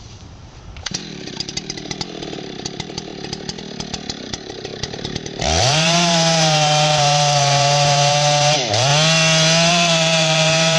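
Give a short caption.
Stihl 088 chainsaw, a large two-stroke, idling.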